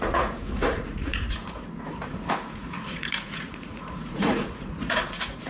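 Scattered light clinks and knocks of steel surgical instruments being picked up and set down in a metal instrument tray.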